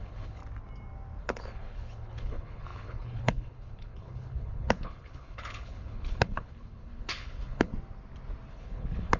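Sledgehammer striking a broken concrete curb in gravel: six sharp blows about a second and a half apart, with fainter clinks of concrete chunks in between.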